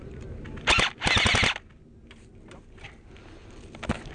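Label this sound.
airsoft gun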